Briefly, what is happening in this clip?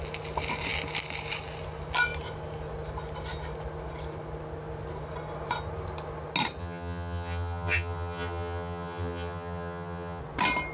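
Sausage pieces being handled in a stainless steel camp cup on a canister stove.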